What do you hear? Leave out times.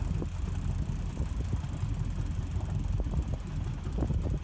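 Steady low rumble of a boat engine running, with wind buffeting the microphone; it starts abruptly a moment in.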